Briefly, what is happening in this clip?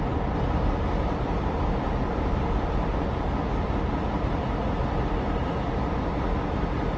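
Diesel locomotive engine running steadily with a low, even hum.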